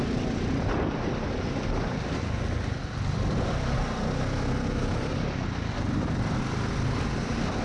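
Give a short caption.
Quad bike (ATV) engine running under throttle while riding over a rough dirt track, with wind buffeting the mounted camera's microphone.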